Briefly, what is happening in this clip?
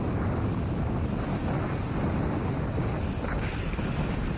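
Wind buffeting an action camera's microphone during a fast downhill ski run, a steady loud rumble, with the skis running over groomed snow underneath.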